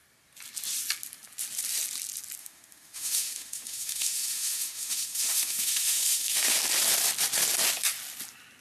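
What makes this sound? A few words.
bubble wrap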